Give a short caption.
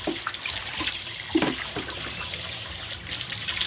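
Water running and trickling from a plastic pipe outlet into buckets during hand laundry, with a few knocks of plastic buckets being moved and set down.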